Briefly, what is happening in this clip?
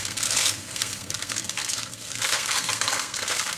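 A large stainless steel pot of water at a rolling boil, bubbling and crackling continuously with uneven swells in loudness.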